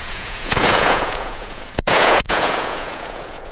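Two Nico thunder-tube fireworks (single-shot mortar tubes with a fire-pot and bang effect) going off: a first report about half a second in followed by a long rushing hiss, then three sharp bangs, two close together just past halfway and one near the end.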